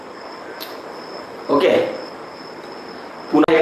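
A cricket chirping faintly and steadily as one unbroken high trill. About two seconds in there is a short vocal sound, and near the end a man starts to speak.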